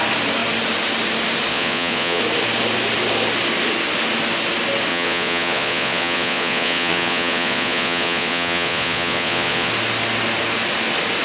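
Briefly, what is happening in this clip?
R160A subway train standing at a station platform with its doors shut, its onboard equipment giving a steady loud rushing noise with a low hum that comes and goes.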